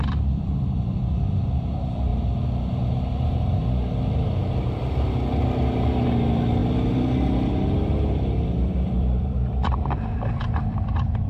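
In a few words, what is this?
4x4 engine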